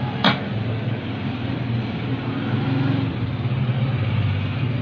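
A metal spoon clinks once against a ceramic bowl about half a second in, over a steady low hum.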